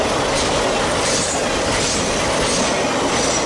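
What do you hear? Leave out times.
Triple Crown RoadRailer train, trailers riding on rail bogies, rolling past close by: a steady loud rolling noise of steel wheels on rail, with repeated clicking as the wheels cross rail joints.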